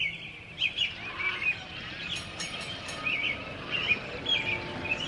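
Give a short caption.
Many small birds chirping in quick, short, overlapping calls.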